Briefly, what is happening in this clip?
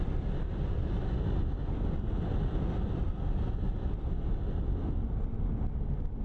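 McLaren 12C's twin-turbocharged V8 heard from inside the cabin at racing speed, under dense tyre and road noise.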